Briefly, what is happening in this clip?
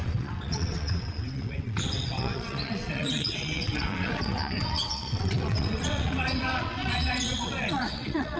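A basketball being dribbled and bouncing on a hardwood gym floor during a game, with players' voices calling out, echoing in a large hall.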